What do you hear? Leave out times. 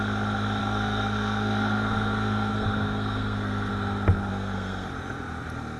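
Quad (ATV) engine running while ridden.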